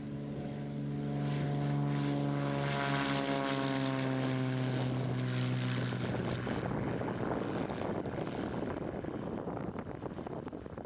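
Beechcraft Bonanza F33's six-cylinder engine and propeller at full takeoff power as the plane lifts off and flies past. The pitch drops gradually as it goes by, leaving a rushing drone that fades as it climbs away.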